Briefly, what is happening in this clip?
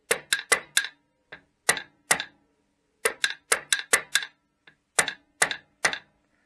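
Copper-faced mallet tapping an aluminium motorcycle gearbox inner cover onto its studs and dowels.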